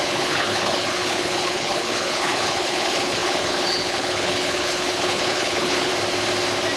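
Richpeace L1500 high-speed multi-head quilting machine running, its needle heads stitching the quilt: a steady mechanical running noise with a constant hum.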